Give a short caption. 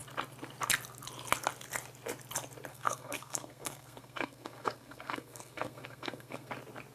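Close-miked chewing and biting of crispy sauce-glazed fried chicken wings.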